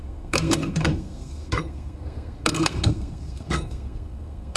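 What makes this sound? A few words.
rivnut tool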